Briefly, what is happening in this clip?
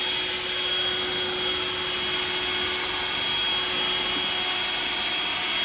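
Echo DPB-5800T 58-volt battery backpack blower running at normal, non-turbo power with the trigger held: a steady rush of air with a constant motor whine.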